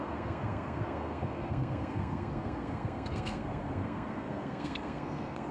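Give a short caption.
Steady outdoor background noise, an even hiss-like wash with a few faint ticks, and no speech.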